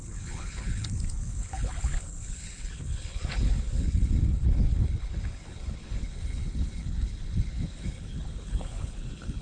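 Wind buffeting the microphone in gusts, a low rumble that swells loudest about three and a half to four and a half seconds in.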